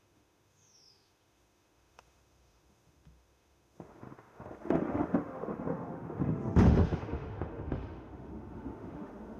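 Thunder: a rumble breaks in suddenly about three and a half seconds in, with two loud cracks about two seconds apart, then keeps rolling and slowly fades.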